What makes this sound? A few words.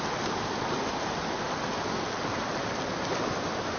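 stream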